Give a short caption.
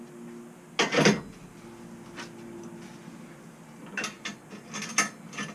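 Metal clanks and clicks of a galvanised steel tow-bar rack being fitted onto its clamshell and the clamp bolt tightened by hand.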